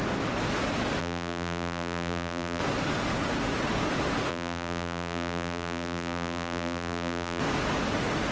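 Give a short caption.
Steady hiss of room tone with no distinct events.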